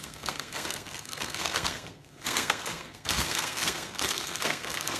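Cellophane wrap crinkling and crackling as it is bunched in the hands and pulled tight above a gift hamper. It comes in dense bursts, with a brief pause about two seconds in and another just after three seconds.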